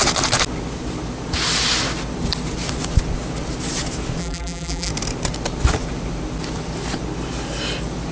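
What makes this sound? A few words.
felting needle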